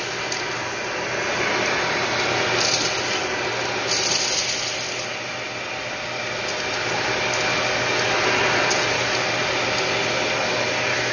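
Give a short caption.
Dyson Ball Multifloor vacuum running through its wand nozzle, sucking up rice, candy and rhinestones from carpet: a steady motor hum under a continuous crackling rattle of grains and stones rushing up the hose, louder and quieter by turns as the nozzle moves through the piles.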